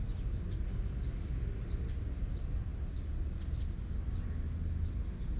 林口社區運動公園, Linkou Dist. - in the Park
in the Park, Birds sound
Sony PCM D50+ Soundman OKM II